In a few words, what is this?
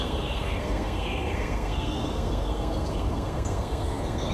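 songbird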